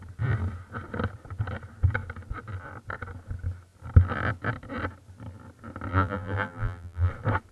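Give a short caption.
Handling noise of an action camera in its housing as it is carried and moved about.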